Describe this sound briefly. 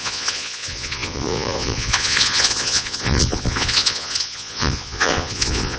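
Peachybbies 'Candy Cane Lane' slime, stiff and fluffy with glitter, being squeezed and pulled by hand. It gives off irregular crackling and crinkling with small pops.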